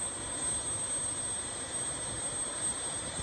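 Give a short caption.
Helicopter's turbine engine running steadily on the ground, a constant high whine over the rush of the engine and rotor.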